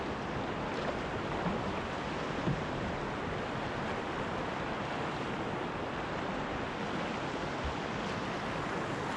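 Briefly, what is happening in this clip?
Whitewater rapids rushing around an open canoe, heard up close from the boat with some wind buffeting the microphone.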